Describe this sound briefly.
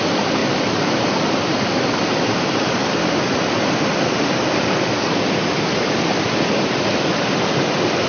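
River rapids: white water rushing over rocks in a steady, unbroken noise.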